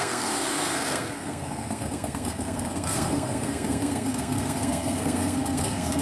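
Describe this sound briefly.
A drag car's engine pulling hard off the line.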